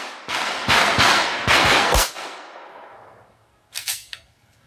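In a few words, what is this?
pistol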